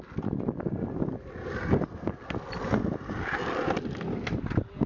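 Skateboard wheels rolling over concrete and ramps, with a series of sharp clacks and knocks from the board hitting the ground and ramp edges, the loudest about two seconds in.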